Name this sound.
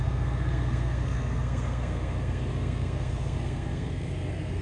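diesel engine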